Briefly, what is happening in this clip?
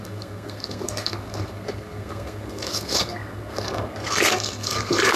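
Clear plastic shrink wrap being torn and pulled off a cardboard box, crinkling.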